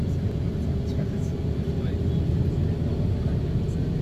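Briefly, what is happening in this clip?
A city bus's engine and road noise heard from inside the cabin while it drives, a steady low rumble.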